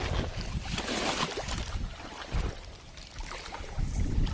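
Wind buffeting the microphone, with water splashing in the shallows at the bank.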